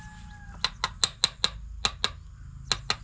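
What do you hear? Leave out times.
Sharp taps and knocks with scraping between them.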